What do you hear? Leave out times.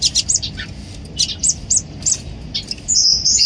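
Caged kolibri ninja (a sunbird) singing.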